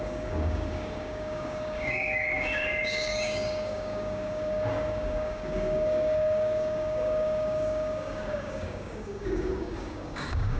Husemannstraße, Berlin, Germany - first backyard
Backyard, day, vacuum cleaner, birds, people, children